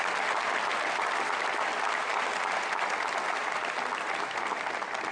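Large audience applauding, a dense patter of many hands clapping that slowly dies away.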